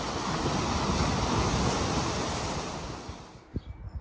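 Surf washing on a shore with wind buffeting the microphone, fading out about three and a half seconds in. Then a single click and faint bird chirps.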